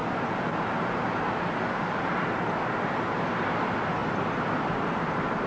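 Steady, even background noise with no distinct calls or events.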